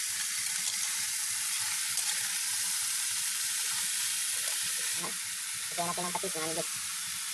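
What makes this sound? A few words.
frying food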